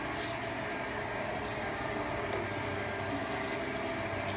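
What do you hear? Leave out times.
Hydraulically driven split-frame pipe cold cutting and beveling machine running on a 30-inch, 60 mm-wall steel pipe.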